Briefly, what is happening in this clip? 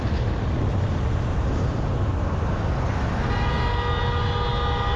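Steady wind and engine rumble of a motorcycle riding through traffic.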